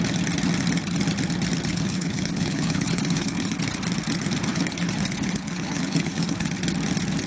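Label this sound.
motorcycle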